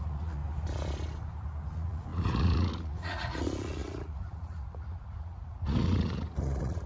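Wind buffeting a phone's microphone: a steady low rumble with louder gusting rushes about two seconds in and again about five and a half seconds in.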